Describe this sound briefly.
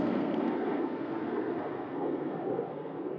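Twin-engine Boeing 787 Dreamliner jet passing low overhead with its landing gear down.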